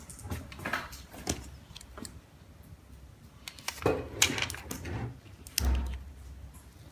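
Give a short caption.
Handling noise: clear plastic film rustling and light clicks and knocks as an LCD screen and a hand roller are handled on a cutting mat.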